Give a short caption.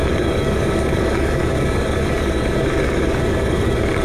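Helicopter in flight, heard from just outside the cabin: a loud, steady rotor and engine din, with a few steady high tones over it.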